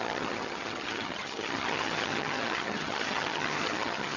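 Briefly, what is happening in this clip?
A sailing ship's bow wave washing and hissing under the bow at about 4 knots, heard from the bowsprit.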